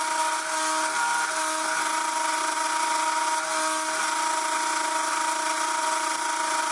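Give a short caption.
Rotary engraving machine's high-speed spindle running as its cutter engraves lettering into a metal business card case: a steady whine of several tones over a hiss, wavering slightly now and then.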